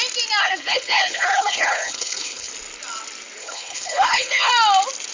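High-pitched squealing laughter in quick rising-and-falling bursts, then a long falling squeal about three and a half seconds in, over the steady hiss of a garden hose spraying water.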